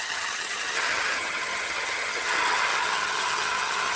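Jigsaw cutting a 1 mm stainless steel sheet: the motor whines steadily as the reciprocating blade saws through the metal. The pitch shifts about a second in, and the sound gets a little louder about two and a half seconds in.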